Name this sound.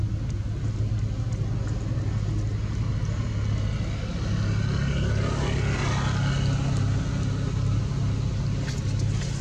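vehicle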